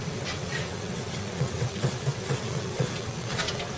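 A steady low buzzing hum, with a few faint light taps and knocks.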